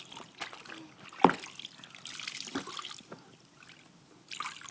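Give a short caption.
Bathwater splashing and trickling in a plastic infant bathtub around a baby, in irregular bursts with small drips and clicks.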